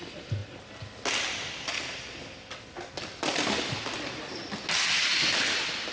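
Ball hockey play: three sharp hits of sticks, ball and boards, the loudest about five seconds in, each trailing off in a fading wash of noise.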